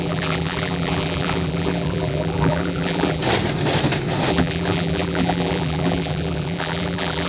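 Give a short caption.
Plastic product packets crinkling and rustling as they are handled and hung on store shelves, with irregular crackles and a few sharper clicks.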